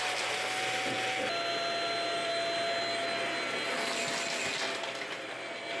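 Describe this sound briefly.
Cordless stick vacuum running with a steady, high motor whine as its powered brush head is pushed over a rug.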